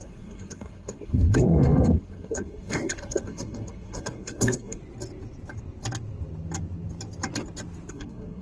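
Small metallic clicks and taps of a headlight bulb being seated in the headlamp housing and its wire spring retaining clip being latched, with a loud rumbling thump of handling noise about one and a half seconds in.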